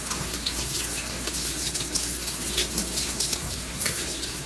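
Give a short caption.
Water spraying steadily from a hand-held hose sprayer nozzle and splashing off a wet, shampooed dog's coat into the tub as it is rinsed.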